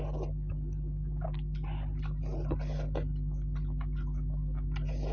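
Close-miked eating: four short crunchy bites and chewing, with small mouth clicks between.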